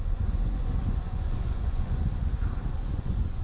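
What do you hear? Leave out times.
BMW F700GS parallel-twin engine running steadily at cruising speed on a ride, under a constant low rumble of road and wind noise.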